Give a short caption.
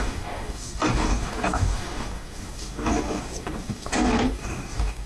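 Sewer inspection camera's push rod being pulled back through a clay sewer line: a series of about six separate knocks and scraping clatters over a low rumble.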